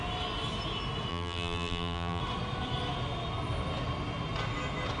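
Dense city street traffic: a steady din of auto-rickshaw, motorbike and car engines, with horns sounding over it. It cuts off suddenly near the end.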